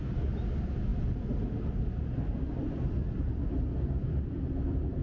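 Steady low rumble of city street traffic, heavy in the bass, with no breaks.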